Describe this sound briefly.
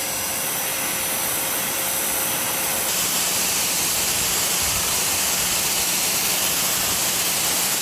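Water spraying hard from a hose up into the air as a shower for macaws, a loud steady hiss.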